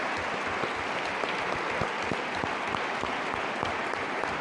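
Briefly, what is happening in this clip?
Audience applauding.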